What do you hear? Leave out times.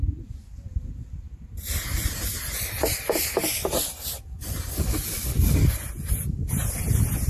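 Aerosol spray-paint can shaken.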